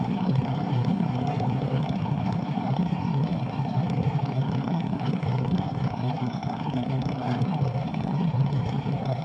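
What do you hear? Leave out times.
Steady, loud rushing of wind and road noise from a bicycle riding along at speed, picked up by a bike-mounted camera's microphone.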